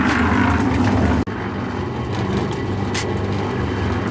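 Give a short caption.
Small drum concrete mixer running steadily: a motor and gear hum with the rumble of the mix churning in the turning drum.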